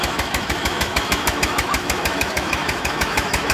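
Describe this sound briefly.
Engine running at a steady speed with an even, rapid thumping beat, driving a fairground swing ride.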